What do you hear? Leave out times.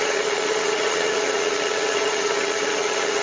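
Belt grinder running a leather stropping belt charged with buffing compound, a steady whine.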